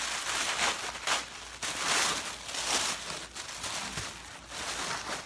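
Tissue paper rustling and crinkling in uneven bursts as it is unwrapped by hand, with a sharp crackle about a second in.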